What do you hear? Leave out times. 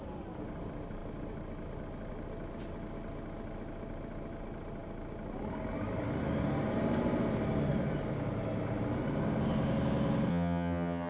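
Mercedes-Benz O 530 G Citaro articulated bus under way, its diesel engine running steadily.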